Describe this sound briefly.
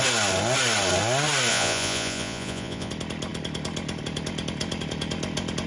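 Ryobi RY3714 14-inch gas chainsaw's two-stroke engine running.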